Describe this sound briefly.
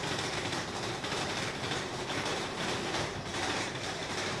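Big Thunder Mountain mine-train roller coaster running along its track, heard from aboard the train: a steady, loud clatter and rumble of the cars on the rails.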